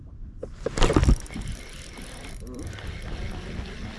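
Spinning reel being cranked to reel in a hooked fish, its gears whirring and ticking steadily, with a loud knock about half a second in.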